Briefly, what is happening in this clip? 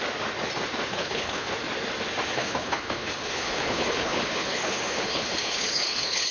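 Freight train's coal hopper cars rolling past, steel wheels clicking rapidly over the rail joints in a steady rumble that swells and eases.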